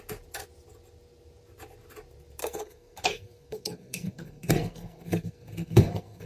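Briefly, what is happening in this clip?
Bench chisel cutting and paring the mortise in a quartersawn beech plane body.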